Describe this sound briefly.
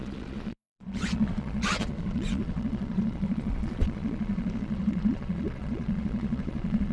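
Small boat's motor running steadily with a low, fast-pulsing throb.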